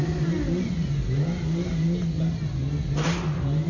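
A car engine revs hard and repeatedly, its note swinging up and down, as in a drift-car show run. About three seconds in comes a short, sharp hiss.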